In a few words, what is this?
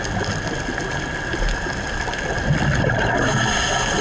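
scuba bubbles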